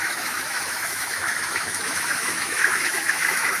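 Steady rush of running water, as from a small stream or channel flowing close by.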